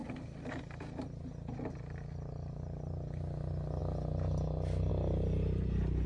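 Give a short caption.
An engine's low, steady hum growing gradually louder.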